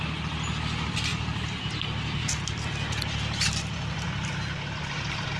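A vehicle engine running steadily as a low hum, with a few short sharp clicks, the sharpest about one and a half seconds in.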